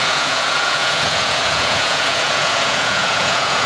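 Model railway trains running on the layout: a steady mechanical whirr of locomotive motors and wheels on track, with a faint steady high whine.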